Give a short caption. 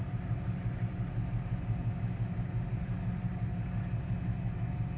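Diesel locomotive engine running steadily, heard from inside the cab as a deep pulsing drone.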